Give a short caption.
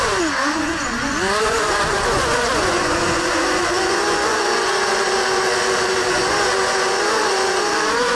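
Electric motors and propellers of a ZMR 250 racing quadcopter heard from its on-board camera.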